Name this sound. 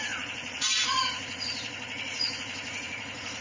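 bird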